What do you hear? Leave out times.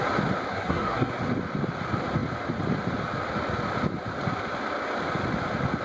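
Steady rushing noise of air buffeting the microphone, with a few faint knocks of a kitchen knife cutting pineapple against a wooden chopping board.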